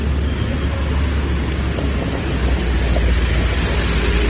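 Steady low rumble of city street traffic, with a faint whine that begins near the end and rises slowly in pitch.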